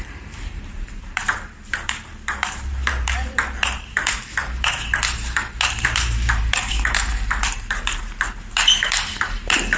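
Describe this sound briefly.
Table tennis ball clicking off the rubbers and bouncing on the table in quick rallies, many sharp clicks in irregular runs.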